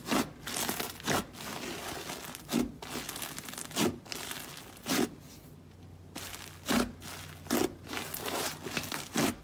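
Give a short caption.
Thick clay slime being stretched, torn apart and pressed by hand, giving irregular crackly tearing and many sharp little pops.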